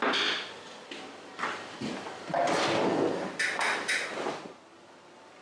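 Drawers of a steel tool chest sliding open and shut, with the contents rattling and a few sharp clicks about three and a half seconds in.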